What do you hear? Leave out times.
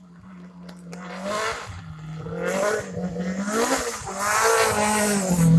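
Two rally cars on a wet tarmac stage.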